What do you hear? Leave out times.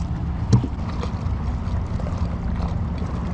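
Wind rumbling on the microphone aboard a fishing kayak.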